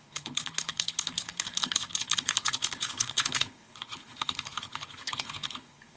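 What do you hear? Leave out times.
Cherry MX Blue mechanical keyboard switch pressed over and over on a switch tester: a rapid run of sharp clicks, the switch's click jacket snapping each time it actuates.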